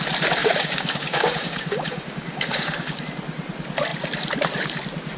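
Water splashing and sloshing in irregular bursts as a hooked salmon thrashes at the river's surface while being played on the rod.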